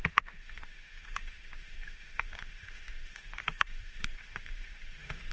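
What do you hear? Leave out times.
Raindrops tapping irregularly close to the microphone, over a low wind rumble on the microphone.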